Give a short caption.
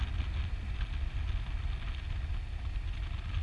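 BMW adventure motorcycle riding along a gravel road, heard from a bike-mounted camera, with a heavy low wind rumble over the engine and tyre noise.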